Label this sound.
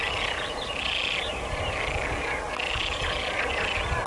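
outdoor ambience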